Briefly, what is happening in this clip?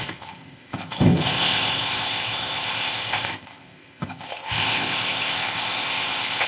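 ZOJE buttonhole sewing machine stitching buttonholes one after another.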